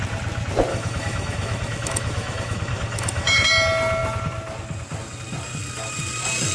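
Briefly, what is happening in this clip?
Two-wheel hand tractor engine running with a fast, even low chugging.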